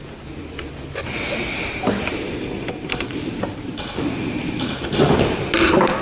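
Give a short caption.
Light clicks, taps and scraping of a screwdriver and small metal parts being handled on a generator's carburetor and throttle-cable linkage.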